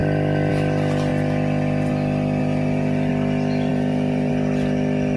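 Steady electric hum of an aquarium air pump supplying the sponge filters: several constant tones with no change in pitch or level.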